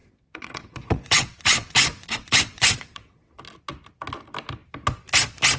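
Cordless screw gun driving a receptacle's mounting screws into a plastic electrical box, clicking in a steady rhythm of about three clicks a second. There are two runs, one per screw, with a short pause between.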